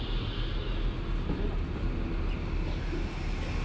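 Steady engine rumble and roar of airport apron noise, even and unbroken, with the deep rumble strongest.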